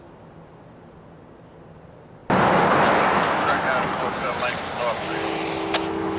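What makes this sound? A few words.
scanner radio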